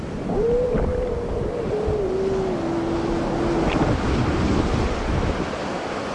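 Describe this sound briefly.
Ocean surf breaking and washing on a beach, a continuous rushing with surges as waves come in, with wind buffeting the microphone.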